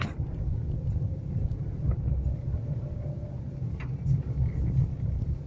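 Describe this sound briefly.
Low, steady rumble of a car driving, heard from inside the cabin.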